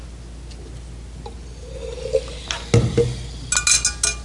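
Laboratory glassware being handled: a single knock about three seconds in, then a quick run of light glass clinks with a brief ring. This is the glass delivery tube and rubber stopper being fitted into the Erlenmeyer flask.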